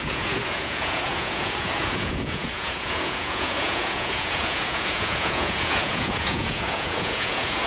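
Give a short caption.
Loaded coal hopper cars of a freight train rolling by: a steady rumble of steel wheels on rail with repeated clacks over rail joints.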